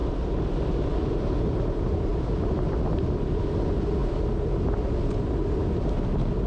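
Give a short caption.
Steady wind rush buffeting the microphone, mixed with the rumble of tyres rolling over a coarse, gravelly road surface while moving along it, with a few faint ticks.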